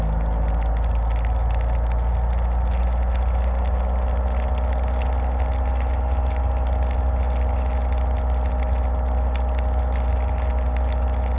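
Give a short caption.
Car driving, heard through a GoPro mounted on its hood: a loud, steady low rumble of wind and road noise on the camera's microphone, with engine and tyre hum that rises and falls slowly in pitch as the speed changes.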